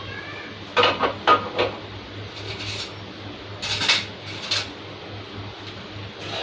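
Scattered clinks and knocks of kitchenware being handled, about seven short separate strikes, as cups and a food processor's plastic bowl are set about on a counter.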